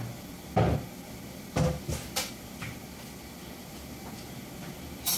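A few sharp knocks and clatters of kitchen items being handled and set down: a loud one about a second in, a quick cluster around two seconds in, and another near the end.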